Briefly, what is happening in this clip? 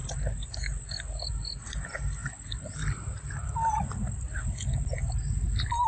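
A macaque chewing and biting food close up.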